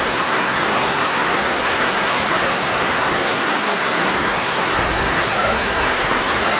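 Fast-flowing river water rushing steadily past rocks, an even hiss of moving water.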